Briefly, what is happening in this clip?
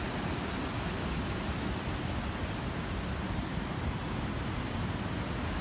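Montmorency Falls, a large waterfall, rushing with a steady, even noise.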